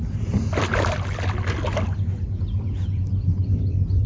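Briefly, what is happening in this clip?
Lake water sloshing and splashing in several separate bursts as people move about in it, over a steady low hum.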